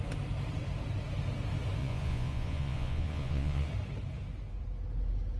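Steady rush of airflow and rumble inside a glider cockpit in flight. About three and a half to four and a half seconds in, this gives way to a duller, deeper vehicle rumble with little hiss, from a car driving along a paved airfield track.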